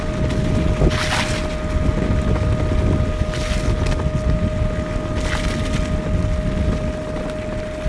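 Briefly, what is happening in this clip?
Wind buffeting the microphone during a ride on an electric off-road skateboard, over a steady whine from its belt-driven motor.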